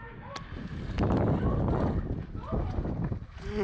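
Transparent inflatable water-walking ball rustling and thumping as the person inside shifts and scrambles up from sitting, loudest for about a second in the middle, with short voice sounds near the end.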